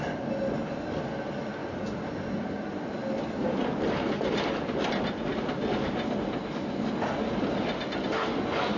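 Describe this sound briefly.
Tatra T6A5 tram running on street track.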